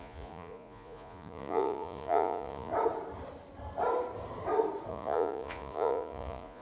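A dog barking in a steady series of about seven short barks, roughly one every half second, starting about two seconds in.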